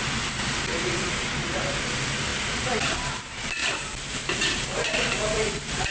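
Sliced bottle gourd and carrots sizzling in a hot wok. About halfway through, a spatula starts stirring them, scraping and knocking sharply against the wok a couple of times.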